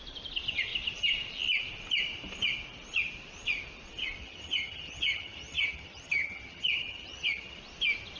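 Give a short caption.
Lesser spotted eagle chick begging.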